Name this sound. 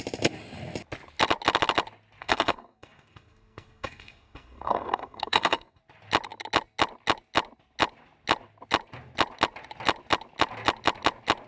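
paintball marker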